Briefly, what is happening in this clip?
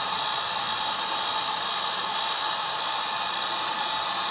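Electric heat gun running steadily, blowing hot air with a steady whine, shrinking heat-shrink tubing down over a soldered wire joint.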